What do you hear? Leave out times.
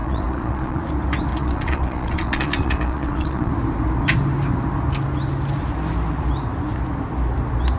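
Footsteps with scattered sharp clicks and knocks over a steady low rumble.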